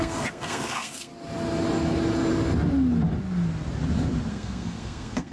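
Vacuum cleaner running with its hose in the car's rear top well, sucking up buildup; a steady motor whine, with a lower tone that falls in pitch about three seconds in.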